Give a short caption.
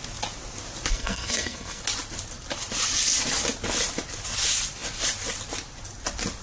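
A paper coffee bag crinkling and rustling as it is handled and opened, in short irregular rustles.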